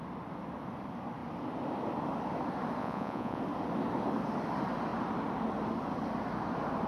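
Steady rumbling noise with no distinct strikes or tones, growing slowly louder.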